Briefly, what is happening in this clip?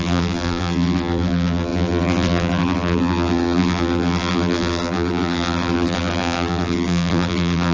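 Motocross bike engine heard close up from the rider's position, revving up and dropping again and again as it accelerates and rolls off.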